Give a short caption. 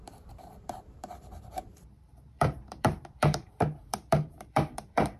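Coloured pencil (Prismacolor Verithin) drawing on watercolour paper.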